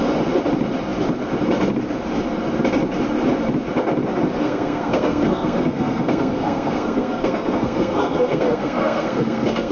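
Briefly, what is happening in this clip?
Local one-man railcar running at speed, heard from inside the carriage: a steady rumble of steel wheels on the rails with a clickety-clack over the rail joints.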